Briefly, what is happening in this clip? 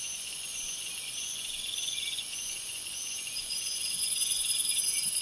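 A chorus of night insects, crickets and bush-crickets, chirping in steady pulsing trains that swell and fade in overlapping layers.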